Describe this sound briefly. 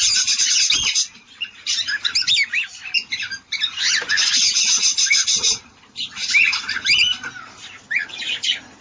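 Cockatiels chirping, whistling and squawking in rapid bursts of chatter, the kind of calling used to stimulate cockatiels to breed.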